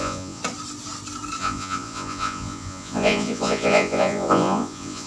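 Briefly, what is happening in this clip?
Onion, tomato and green chilli masala with spice powder sizzling in oil in a nonstick kadai, stirred and scraped with a wooden spatula.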